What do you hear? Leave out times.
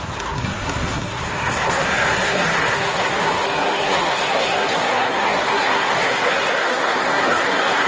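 Electric-hauled freight train passing close by.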